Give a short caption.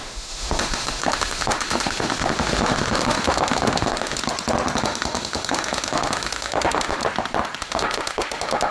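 Paintball markers firing in fast, continuous strings of shots.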